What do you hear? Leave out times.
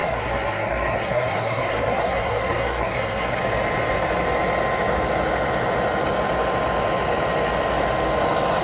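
HO-scale model train running on the layout.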